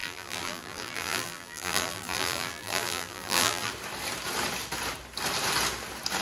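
Woven plastic rice sack being handled close by, rustling and crinkling in irregular bursts.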